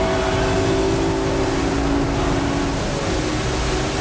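Motorboat running through rough, stormy water: a loud, steady engine drone mixed with the rush of wind and water.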